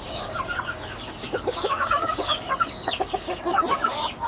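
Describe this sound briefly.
Chickens clucking in a coop over a dense, continuous high chirping.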